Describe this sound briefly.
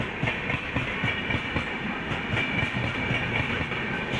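Karnataka Sampark Kranti Superfast Express passing at speed without stopping: steady clatter of its coach wheels over the rails.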